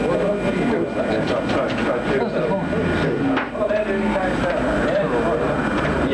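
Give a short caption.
Indistinct talking in the background, too muddled to make out words, over a steady low electrical hum and a faint steady high whine.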